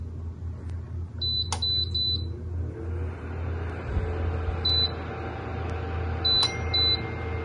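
Dreo DR-HSH001 tower space heater's touch control panel beeping as its buttons are pressed to set the temperature and the timer: short high beeps, singly and in quick runs of two or three. From about two and a half seconds in, the heater's fan adds a steady rushing noise.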